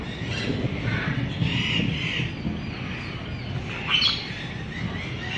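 White cockatoos giving a few harsh, raspy squawks. The sharpest and loudest comes about three and a half seconds in.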